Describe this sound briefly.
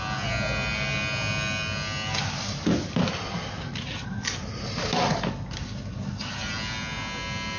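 Small cordless Propet finishing trimmer running with a steady motor hum as it clips the fur on a poodle's paws.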